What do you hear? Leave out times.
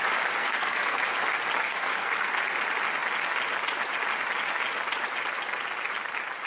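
Crowd applauding steadily.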